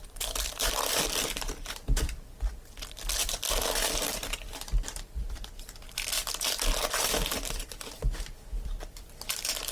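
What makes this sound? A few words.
foil wrapper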